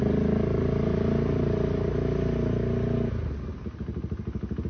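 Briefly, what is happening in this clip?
Husqvarna Svartpilen 401's single-cylinder engine running through slow traffic, its pitch rising and falling with the throttle.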